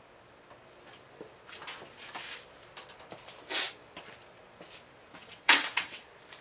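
Scattered light metallic clinks, knocks and rustles of gear being handled at a wooden shooting bench, with one sharp clack about five and a half seconds in.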